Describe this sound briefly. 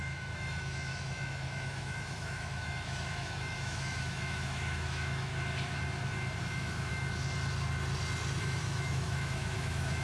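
Two BNSF diesel locomotives approaching at the head of a grain train.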